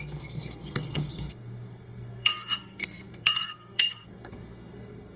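A metal fork whisking raw eggs in a ceramic bowl: quick scratchy ticking for the first second or so, then several sharp ringing clinks of the fork against the bowl between about two and a half and four seconds in.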